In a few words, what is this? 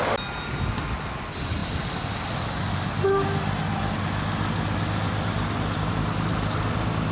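diesel railcar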